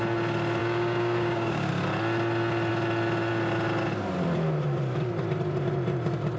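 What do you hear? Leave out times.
A 1973 Ski-Doo Elan 250 twin snowmobile's two-stroke engine runs under way.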